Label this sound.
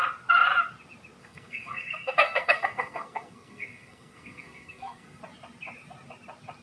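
chicken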